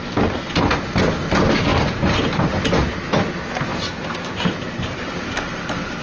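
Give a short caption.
Footsteps going down a flight of stairs.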